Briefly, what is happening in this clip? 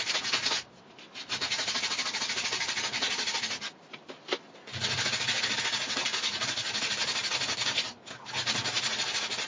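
A strip of sandpaper pulled back and forth around a wooden knife handle clamped in a vise: a steady rasping sanding sound of abrasive on wood, broken by several brief pauses.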